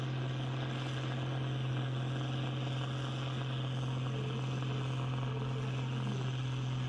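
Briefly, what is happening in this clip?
Diesel engine of a red Case IH tractor pulling the weight sled in a tractor-pulling run, held at steady high revs.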